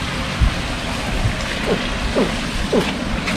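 Steady splashing of water spilling from a spa into a swimming pool, with a soft thump about half a second in.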